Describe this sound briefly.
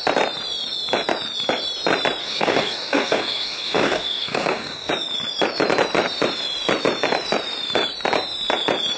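Fireworks display.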